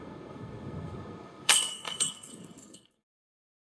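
Disc golf putt striking a metal chain basket: a sharp metallic crash of chains about one and a half seconds in, a second clink half a second later, with ringing that fades before the sound cuts off abruptly.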